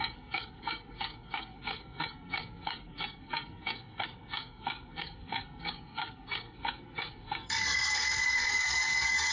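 Clock ticking steadily, about three ticks a second, then an alarm ringing from about seven and a half seconds in, louder than the ticks.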